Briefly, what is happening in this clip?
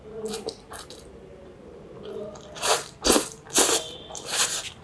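Close-miked eating of spaghetti with meat sauce: wet chewing and slurping of the noodles, with short sharp clicks of a metal fork and spoon against the plate.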